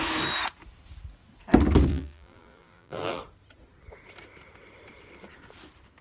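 Cordless drill running for about a second, drilling through two overlapped layers of a plastic food-grade bucket. About one and a half seconds in comes a loud thump, followed by a shorter, softer noise.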